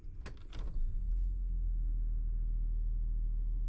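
Detroit Diesel Series 60 inline-six diesel cranking and catching within about a second, then settling into a steady low idle. This is its first start after an oil change, and the oil pressure comes up quickly.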